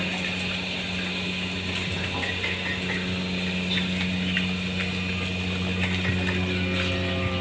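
Steady machine hum with a hiss like running water, from dairy yard pump machinery, with a few light clicks from about halfway through.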